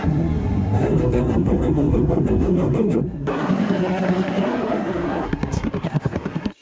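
AH-64 Apache's 30 mm chain gun firing long, rapid bursts of about ten rounds a second, with a brief break a little before halfway. The firing stops near the end.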